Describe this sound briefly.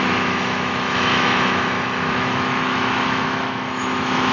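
Grove rough-terrain crane's diesel engine running steadily while it holds a suspended steel load, with a few swells in engine noise.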